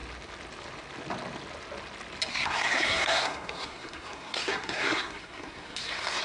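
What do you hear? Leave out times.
Metal spatula stirring and turning rice in a metal pot, in several scraping sweeps with a few sharp knocks against the pot, as the last of the cooking water dries off before the rice is covered for dum.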